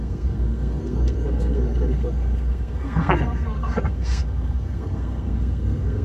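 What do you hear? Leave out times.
Small passenger boat's motor running steadily under way: a continuous low rumble.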